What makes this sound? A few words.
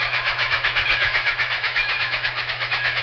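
train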